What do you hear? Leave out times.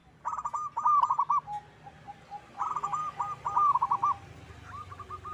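Zebra doves (perkutut) cooing.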